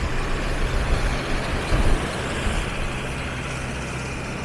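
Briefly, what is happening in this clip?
A tractor engine running steadily, mixed with waves washing onto the shore and wind on the microphone.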